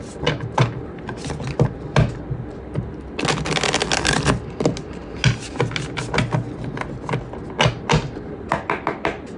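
A tarot deck being handled and shuffled by hand: scattered sharp clicks and taps of the cards, with a quick dense run of shuffling about three and a half seconds in.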